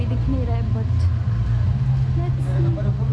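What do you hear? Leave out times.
Voices talking over a loud, steady low rumble.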